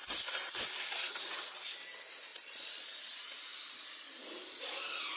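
Pressurized air hissing steadily as it is let out of a refrigerator's sealed refrigerant system, releasing the test pressure, after two sharp clicks about half a second and half a second in.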